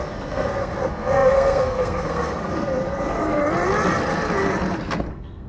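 Electric motor and gearbox of a 1/10-scale RGT Rescue LC70 RC rock crawler whining, the pitch wavering up and down with throttle as it climbs over rocks. A click comes about five seconds in, and the sound cuts off suddenly.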